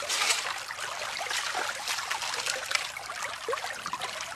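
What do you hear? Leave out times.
Shallow creek water running through a bazooka gold sluice and over the rocks around it: a steady trickling rush with brief splashes now and then.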